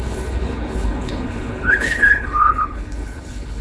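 A person whistling two short notes about halfway through: the first slides up and holds, the second is lower and brief. A low steady hum lies underneath.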